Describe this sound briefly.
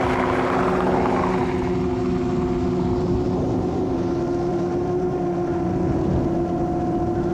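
FPV quadcopter's motors and two-blade propellers in fast forward flight: a steady hum made of several held tones.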